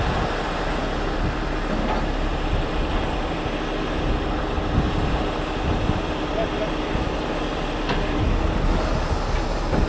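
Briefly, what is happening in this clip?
Heavy diesel engine of a Peterbilt 389X rotator wrecker running steadily while the rotator's hydraulics lift a trailer.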